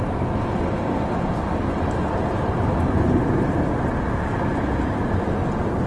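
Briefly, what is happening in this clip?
Continuous deep, steady noise from a sleep-noise track sold as white noise, its energy mostly low down rather than evenly spread.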